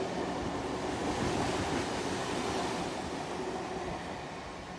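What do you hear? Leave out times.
NSW 59 class steam locomotive 5917 and its carriages passing at speed.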